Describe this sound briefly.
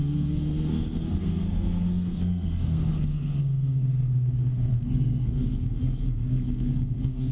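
Rookie rod race car's engine heard from inside the cockpit while racing, over a constant rumble.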